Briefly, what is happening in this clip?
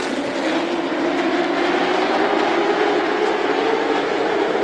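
A pack of late model stock cars' V8 engines running together around a short oval.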